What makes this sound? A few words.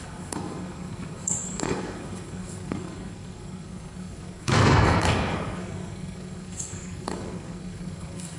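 basketball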